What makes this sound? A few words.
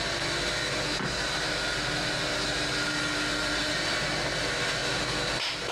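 stirring spatula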